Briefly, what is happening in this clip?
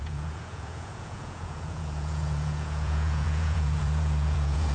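A car or other road vehicle passing by.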